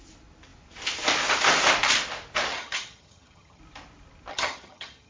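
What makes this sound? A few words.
footsteps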